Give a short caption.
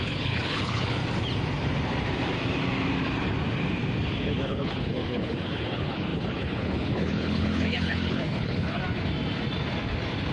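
Street noise: vehicles running and passing in a steady din, with indistinct voices of people nearby.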